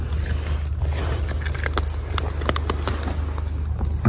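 Raccoons chewing and cracking almonds in the shell, with a few sharp crunches about halfway through.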